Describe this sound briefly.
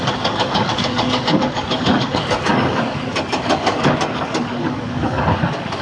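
SANY SY225C hydraulic excavator's diesel engine working under load as it digs quarried rock and loads a dump truck. Irregular knocks and scraping of rock against the steel bucket and truck body run through it.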